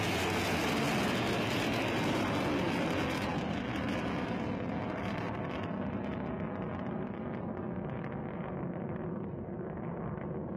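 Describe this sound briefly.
Loud, steady noise of a Shaheen-III missile's solid-fuel rocket motor in flight.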